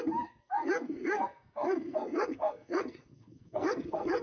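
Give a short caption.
Several dogs barking in quick, overlapping runs.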